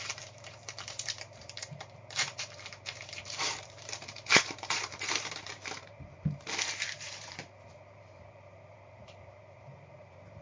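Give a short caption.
Hands opening a trading-card box and tearing into its gold foil pack: a run of crinkles, rips and small clicks of wrapper and card stock.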